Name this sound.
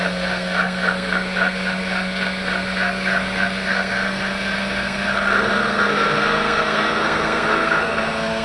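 lathe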